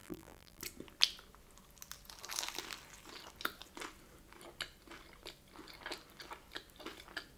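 Chewing and biting into a brioche bagel sandwich filled with crisp air-fried bacon and cream cheese, a run of small clicks and mouth noises with a sharper click about a second in.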